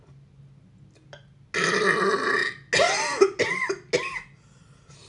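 A woman burps loudly, a long one about two seconds in and another right after, followed by short throat sounds as the burp catches in her throat.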